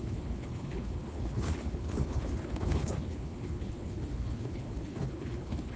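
Water from a garden hose splashing steadily onto a wet trampoline mat, a continuous rain-like patter.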